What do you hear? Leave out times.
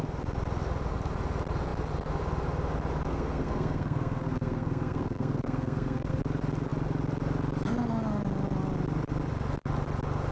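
Motorcycle engine running steadily at cruising speed, with wind rushing over the microphone.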